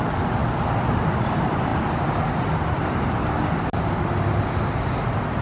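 Steady road and engine noise inside a moving car's cabin, a low rumble with a hiss above it. The sound cuts out for an instant about three and a half seconds in.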